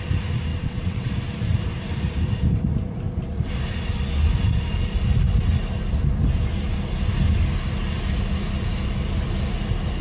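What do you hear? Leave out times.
EMD GP7u diesel switcher running as it slowly pulls a cut of autorack cars, its engine a steady low rumble that grows louder as it approaches.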